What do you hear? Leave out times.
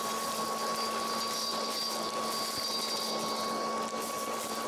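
Black and Decker LeafHog electric blower-vac, modified to draw through a narrow 2.5-inch Shop-Vac hose, running loud and steady with a high motor whine and rushing air as it sucks acorns up out of the grass.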